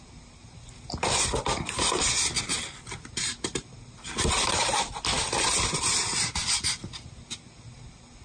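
Stiff paper rustling and crinkling as a wax-sealed sheet is handled and folded. It comes in two bursts of a couple of seconds each, with a few light clicks between them.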